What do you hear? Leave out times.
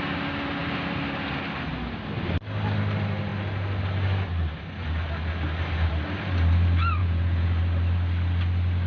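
Vehicle engine running with road noise, heard from inside a vehicle with open windows.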